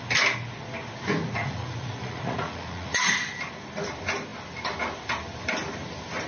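Metal clicks and knocks of a speed-brace socket wrench working the 14 mm bolts of a car's underbody cover, a handful of separate strikes with the sharpest about halfway through. A steady low hum runs underneath and stops at about the same point.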